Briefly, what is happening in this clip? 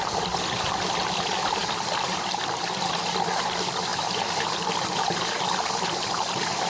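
Water running and trickling steadily.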